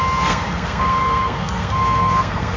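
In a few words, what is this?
backup alarm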